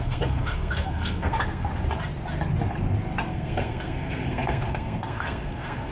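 Metal cooking utensils clinking against a bowl and scraping in a wok: scattered sharp clicks over a low steady rumble.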